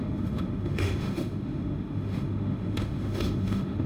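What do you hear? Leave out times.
A handful of sharp, irregular clicks, about six, as plastic wire connectors and clips are pushed into the sockets of a TV mainboard, over a low steady hum.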